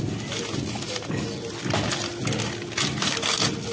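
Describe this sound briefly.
Plastic packaging crinkling and rustling as it is handled, with several short crackles.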